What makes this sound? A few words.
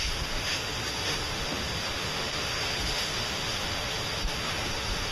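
man's grunt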